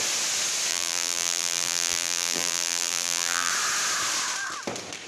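Ground fountain firework (flower pot) spraying sparks with a loud, steady hiss and a few faint crackles, dying down about four and a half seconds in.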